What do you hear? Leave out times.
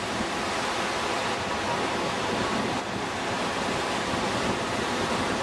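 Surf breaking and washing up over a sandy shore, a steady rushing wash, with wind buffeting the microphone.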